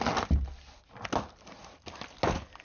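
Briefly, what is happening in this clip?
A heavy cardboard carton wrapped in plastic being pulled open by hand: rustling and scraping of cardboard and plastic wrap, with about six dull thumps.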